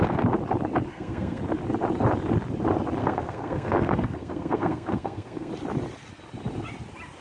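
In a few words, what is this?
wind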